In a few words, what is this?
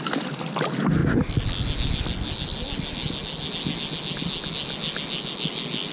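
fishing reel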